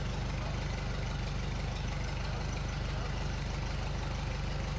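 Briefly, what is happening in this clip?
Ford AA doodlebug tractor's four-cylinder Model A flathead engine running steadily at idle.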